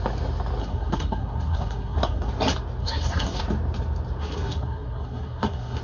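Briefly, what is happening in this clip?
Scattered scrapes, crackles and clicks of a heavily taped package being cut and pulled open. A steady low hum runs underneath.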